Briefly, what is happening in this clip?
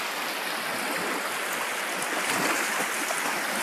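Small waves lapping and washing on a sandy lake shore, a steady wash of water.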